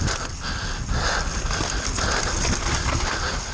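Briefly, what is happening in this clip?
Giant Reign mountain bike descending a wet dirt trail at speed, heard from a bike- or helmet-mounted action camera: constant wind rush and tyre rumble with a busy rattle and knocking from the bike over bumps.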